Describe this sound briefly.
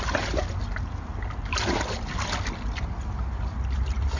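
A pug splashing and sloshing water as it stands in a shallow inflatable paddling pool, with irregular small splashes over a steady low rumble; the sound starts abruptly a moment in.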